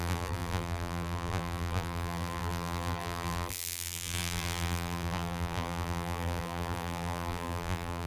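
CrossCountry Class 170 Turbostar diesel multiple unit moving past along the platform with a steady low rumble. About halfway through, a sudden loud hiss of released air, like an air brake venting, fades away over a second.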